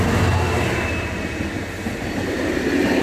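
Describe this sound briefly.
Class 66 diesel locomotives with their two-stroke V12 engines approach and pass close by.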